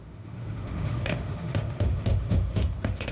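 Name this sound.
hammer on anvil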